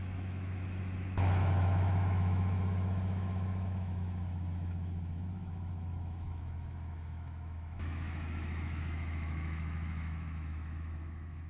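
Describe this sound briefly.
New Holland T8050 tractor's diesel engine running steadily under load while pulling a disc harrow through stubble, a deep, even drone.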